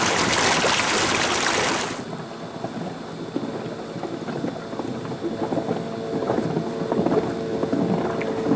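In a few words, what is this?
moving boat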